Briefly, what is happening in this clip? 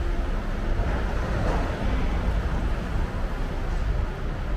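Street ambience.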